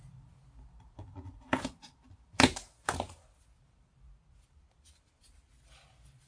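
Utility knife cutting through the thick rubber insulation of a welding cable, with handling rustle and a few sharp clicks, the loudest about two and a half seconds in.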